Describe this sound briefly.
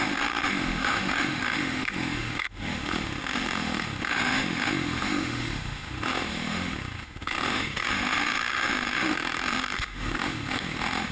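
Quad (ATV) engine revving up and down at speed on a dirt trail.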